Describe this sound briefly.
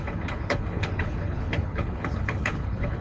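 Chickens pecking, giving sharp, irregular taps that often come in quick clusters, over a steady low rumble.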